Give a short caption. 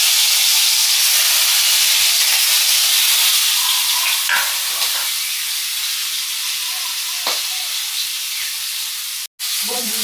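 Boal fish steaks frying in hot oil in a kadai.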